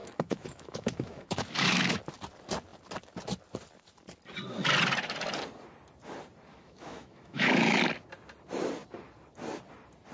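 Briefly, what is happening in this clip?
Horses neighing loudly several times.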